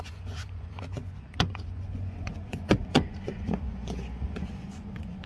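Plastic door-sill trim, wrapped in a stainless sill guard, being pressed by hand down into its clips: a few sharp clicks and knocks, the clearest about one and a half seconds in and around three seconds in, over a low steady rumble.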